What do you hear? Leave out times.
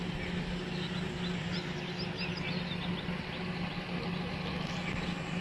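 Outdoor ambience of a construction site: a steady low hum of distant machinery.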